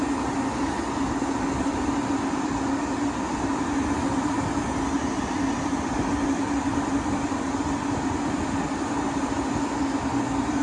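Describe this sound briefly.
Car wash dryer blowers on the exit gantry running, a steady rush of air with a constant low hum that does not change.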